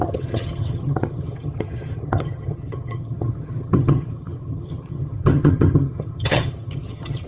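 A glass bowl knocking and clinking against the rim of a steel cooking pot several times as soaked basmati rice is tipped and scraped into boiling stock, over a low steady hum. The loudest knocks come just before the middle and in a quick cluster about two-thirds of the way through.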